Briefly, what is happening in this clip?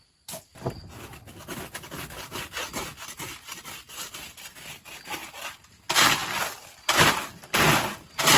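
Repeated scraping strokes of a hand tool.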